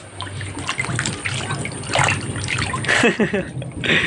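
An otter swimming and thrashing in a shallow plastic tub of water, chasing live fish: irregular splashing and sloshing.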